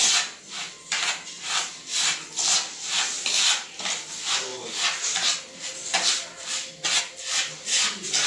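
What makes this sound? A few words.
food mixing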